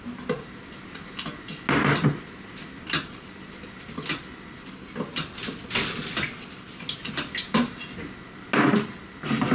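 A wooden spoon stirring tomato sauce in an Instant Pot's stainless steel inner pot, with light knocks of the spoon against the pot. Near the end come a few louder clatters of bowls and cups being set down on a countertop.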